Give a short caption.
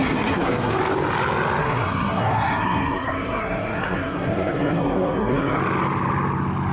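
Yakovlev Yak-3 fighter's liquid-cooled V12 piston engine and propeller in display passes.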